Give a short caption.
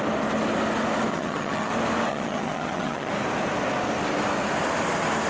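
Heavy diesel trucks driving slowly past, engines running steadily.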